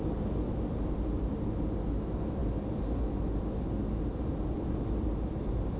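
Steady low drone of a jet airliner's flight deck in flight: engine and airflow noise, constant and unchanging.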